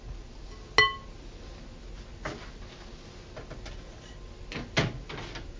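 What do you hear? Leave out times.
A silicone spatula working stiff scone dough in a glass mixing bowl.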